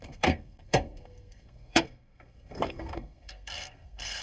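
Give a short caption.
Hand socket ratchet clicking as bolts are undone, mixed with several sharp metal clinks from the tools and brief scraping and rubbing.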